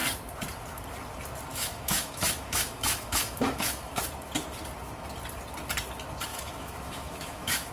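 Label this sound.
wire brush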